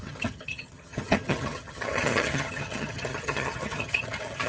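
Lit lump charcoal poured from a metal chimney starter into a Weber kettle grill, the chunks clattering and tumbling onto the grate. There is a sharp knock about a second in and a denser rush of clattering coals around the middle.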